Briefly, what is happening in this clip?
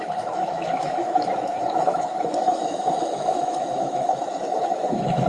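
Scuba diver breathing underwater through a regulator.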